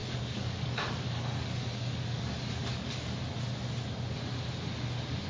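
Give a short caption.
Steady hum and hiss of kitchen ventilation.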